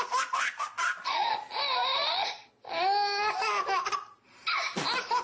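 A baby laughing hard in three bouts of rapid chuckles and longer high squealing notes, with two brief pauses for breath between them.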